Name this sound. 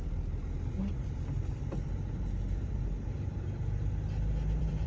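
truck engine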